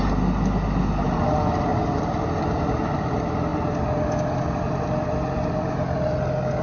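Deutz-Fahr Agrolux 50 tractor's diesel engine running under load while it drives a rotavator through wet, puddled soil. A steady whine comes in about a second in.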